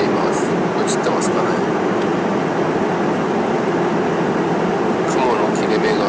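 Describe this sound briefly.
Steady, loud jet airliner cabin noise, the rush of engines and airflow heard from a window seat as the plane flies its approach through cloud.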